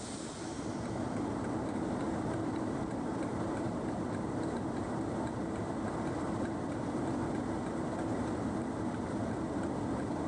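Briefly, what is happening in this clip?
English Electric V12 diesel engines of Class 37 locomotives running, a loud steady drone.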